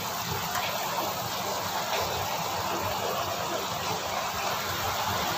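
Chicken and green-chili soup boiling in a wok: a steady low hiss of bubbling broth.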